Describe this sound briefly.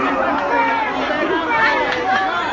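A packed crowd of young people shouting and talking over one another in a loud, continuous babble of many voices.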